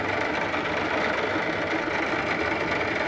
When the large ferry boat that links the small island of Tilos to Piraeus arrives in port, the smaller yachts and fishing boats have to leave their berths while it unloads cars and passengers. this recording captures this process. small boats start engines and leave around 3', Diagoras arrives around 12' and leaves around 23'30". Aquarian audio hydrophone / Tascam DR40